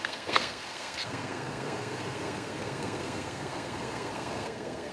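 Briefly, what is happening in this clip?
Steady machinery noise of a fruit packing line, with roller conveyors running and a carton-sealing machine. A few short knocks of boxes or fruit clatter through it.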